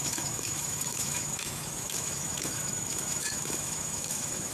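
Footsteps in sandals on a concrete path: irregular light slaps, about one a second. A steady high-pitched whine runs underneath.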